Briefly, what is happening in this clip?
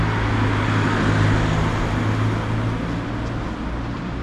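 City street traffic.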